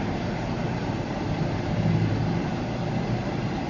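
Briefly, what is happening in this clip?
Steady low rumble of distant traffic.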